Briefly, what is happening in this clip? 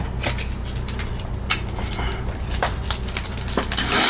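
Baseball trading cards being handled and sorted: small light clicks and slides of card stock.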